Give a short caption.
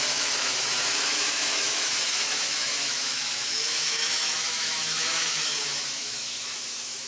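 Quadcopter's four brushless outrunner motors and 10-inch propellers buzzing in flight.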